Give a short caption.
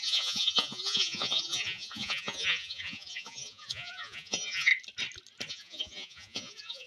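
Bay leaves, whole garam masala and dried red chillies sizzling and crackling in hot mustard-free cooking oil in a clay kadai over a wood fire, the tempering (phoron) frying.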